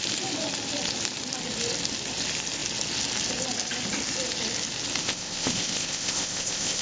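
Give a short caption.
Pieces of pork sizzling and crackling as they brown in a frying pan, with a spatula now and then scraping and turning them.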